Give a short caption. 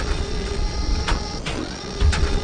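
CNC machine running: a steady mechanical whine of its drive motors with irregular sharp clicks.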